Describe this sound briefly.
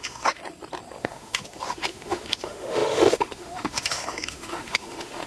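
Close-miked mouth sounds of a man eating eggs in a spicy sauce: wet chewing and lip-smacking clicks.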